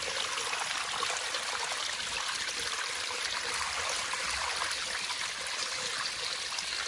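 Rainwater runoff running fast down a narrow muddy gully, a steady rushing trickle of water fed by days of continuous rain. It cuts off abruptly near the end.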